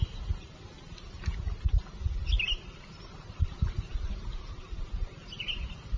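A bird gives three short chirps about three seconds apart, over low irregular thumps and rumble and a faint steady high hiss.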